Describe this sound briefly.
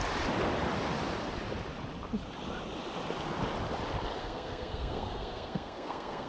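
Small waves washing onto a rocky shore, rising and falling in slow surges, with wind buffeting the microphone.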